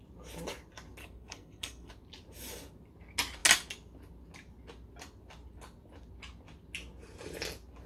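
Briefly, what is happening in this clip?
Eating at the table: metal chopsticks clicking against dishes, with short slurps and chewing.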